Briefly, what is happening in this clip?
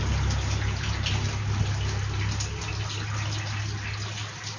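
Steady rain falling, with many close drops and drips ticking on hard surfaces.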